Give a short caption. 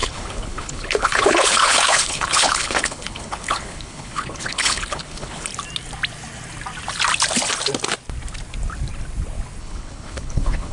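Hands sloshing and splashing in shallow muddy water in several short bursts, groping through the mud for fish.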